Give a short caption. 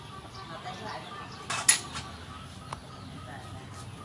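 Chickens clucking faintly in the background of a yard, with a few light clicks of kitchenware.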